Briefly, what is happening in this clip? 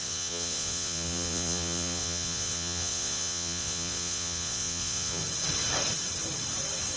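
Heavy concrete mixer trucks running.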